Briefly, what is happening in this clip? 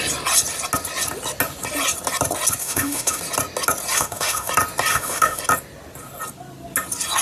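A toy doll fork stirring and scraping a glue-and-lotion slime mixture in a small stainless steel pot.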